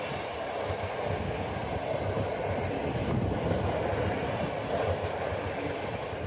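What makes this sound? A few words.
steam train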